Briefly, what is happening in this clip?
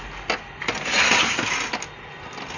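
Canon LBP6300dn laser printer being handled.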